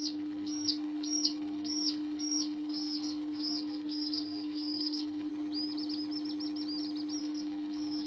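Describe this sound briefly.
Young domestic chicks peeping continuously in quick, high-pitched calls.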